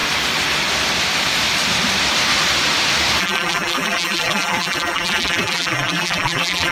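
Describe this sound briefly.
OO gauge model train running on the layout's track, a steady rolling noise of wheels on rail with the motor's hum.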